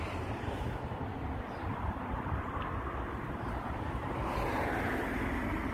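Outdoor road-traffic noise: a steady rumble that swells about four seconds in, as a vehicle passes.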